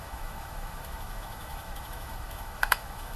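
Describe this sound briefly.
Light taps and clicks of a powder brush against a jar of loose setting powder as the brush is dipped and tapped off.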